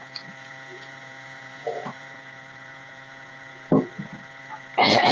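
Close-up eating sounds from hand-eating rice off a steel plate: a sharp click about three and a half seconds in, then a loud, noisy burst of mouth and chewing sound near the end. A steady electrical hum runs underneath.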